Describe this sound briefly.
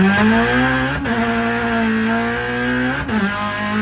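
Honda K24 four-cylinder engine in a Civic pulling under acceleration.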